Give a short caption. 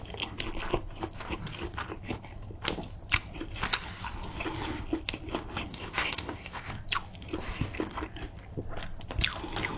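Close-miked mouth sounds of biting, chewing and gnawing on a meat bone covered in egusi soup: many short wet clicks and crunches.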